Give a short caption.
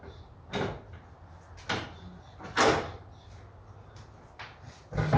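Knocks and clunks of tools and parts being handled while a Ford 7610 tractor is taken apart: about five separate sharp knocks.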